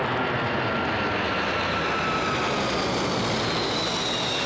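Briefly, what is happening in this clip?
An aircraft passing over: a loud, steady rushing noise with faint whining tones slowly falling in pitch.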